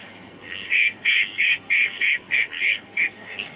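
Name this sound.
duck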